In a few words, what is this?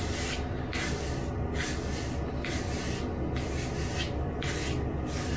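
hair brush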